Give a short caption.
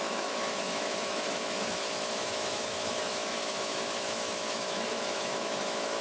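Pressure washer running: a steady motor whine over the hiss of the water jet rinsing a car bonnet.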